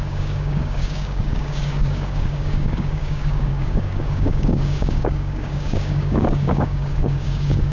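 Wind buffeting the microphone over the steady low hum of a motorboat engine, with short knocks and slaps of water against the hull from about halfway on and a louder rush of wind near the end.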